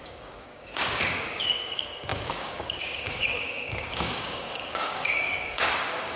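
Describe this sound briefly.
Badminton doubles rally: a string of sharp racket strikes on the shuttlecock, with short high squeaks of shoes on the court floor between them, echoing in the hall.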